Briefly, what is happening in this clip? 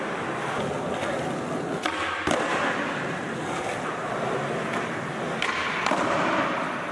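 Skateboard wheels rolling on a hard indoor gym floor, with three pairs of sharp wooden cracks: the tail pop and the board slapping down on landing of flatground flip-trick attempts.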